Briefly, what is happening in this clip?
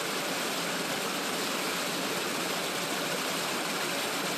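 Small stream running over stones in a rocky bed, a steady rush of water.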